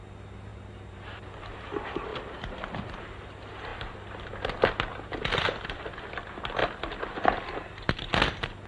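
A man's footsteps on a wooden floor and the handling of a leather gun belt and holster: scattered soft knocks, creaks and small clicks, busier from about four and a half seconds in, over a low steady hum.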